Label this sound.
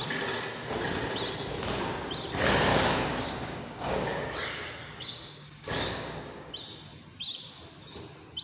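budgie chick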